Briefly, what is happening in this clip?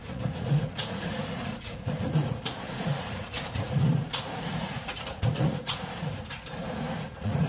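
A long-handled brush stroked repeatedly across a wool rug's pile, a soft rubbing scrape with each stroke.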